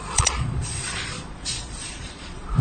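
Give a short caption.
Computer mouse clicks.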